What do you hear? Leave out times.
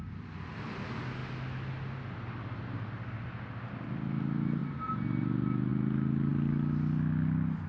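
A motor vehicle's engine running, its hum changing pitch a few times.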